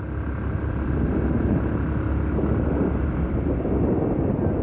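Motorcycle running at road speed, with wind and road noise rushing over the microphone, growing a little louder over the few seconds.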